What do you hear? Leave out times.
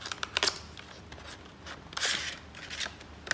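Cardboard trays and paper inserts of a smartphone retail box being lifted out and handled: scattered taps and clicks of paperboard with a few short rustles.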